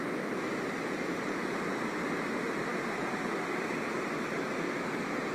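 Steady rush of fast-flowing river water below a dam.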